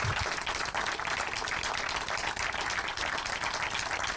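Small audience applauding, a steady patter of hand claps.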